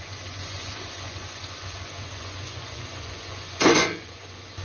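Stuffed bitter gourds deep-frying in a kadai of hot oil: a steady sizzle of bubbling oil. About four seconds in comes a brief, louder metallic clank of the slotted spoon against the pan.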